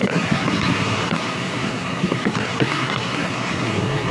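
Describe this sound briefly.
Heavy rain.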